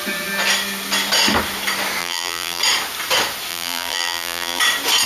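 Light clinking and rattling in uneven bursts, about two a second, from a cat toy on a string tied to a spinning ceiling fan as it swings and is tugged.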